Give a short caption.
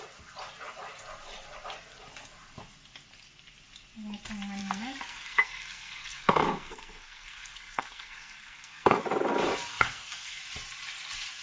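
Garlic and chili sizzling in hot oil in a nonstick wok, stirred and scraped by a wooden spatula with frequent sharp clicks.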